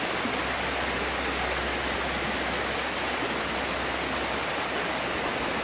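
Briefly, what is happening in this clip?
Steady rush of a shallow river running over rocks and small rapids.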